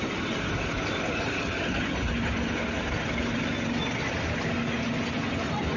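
Double-decker bus engine running close by: a steady low rumble with a steady hum that comes up about two seconds in, over general street noise.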